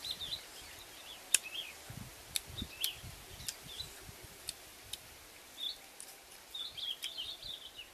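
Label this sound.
bird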